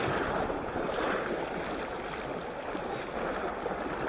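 River current flowing, a steady rush of water.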